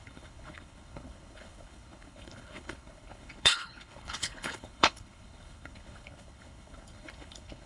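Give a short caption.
Metal chopsticks and a spoon clinking against stainless steel bowls in three short clusters, the last one briefly ringing, with faint chewing in between.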